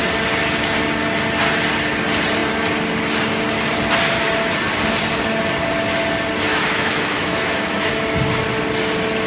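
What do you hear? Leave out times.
Automatic horizontal hydraulic cardboard baler running.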